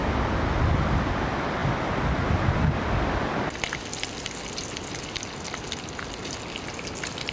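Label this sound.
rain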